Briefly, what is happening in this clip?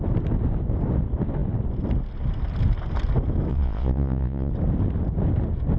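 Wind buffeting the camera's microphone as a Bergamont BigAir downhill mountain bike descends a rough dirt trail at speed. It sounds as a dense, steady rumble from the tyres on dirt, with frequent short rattles and knocks from the bike over the bumps.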